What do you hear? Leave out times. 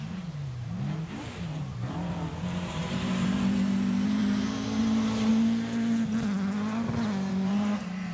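Ford Sierra RS500 Cosworth rally car's turbocharged four-cylinder engine revving hard, its pitch climbing and dropping again and again through gear changes and lifts for corners. It grows louder as the car comes closer.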